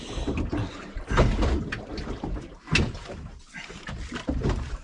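Irregular knocks and thumps from a fishing boat's deck and gear as a rod is worked against a hooked fish, over a low rumble, with one sharper click about three seconds in.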